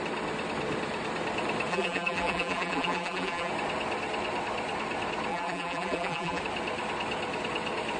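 Automatic table napkin folding and cutting machine running steadily: a continuous mechanical clatter with a fast, high ticking rhythm.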